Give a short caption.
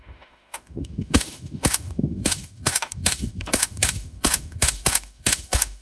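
Suppressed semi-automatic rifle gunfire: about seven single shots at an even pace.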